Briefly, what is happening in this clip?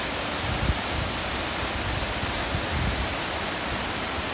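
Steady, loud rush of a four-tier waterfall, about 40 m high, pouring over rock into its plunge pool. A few brief low rumbles rise underneath now and then.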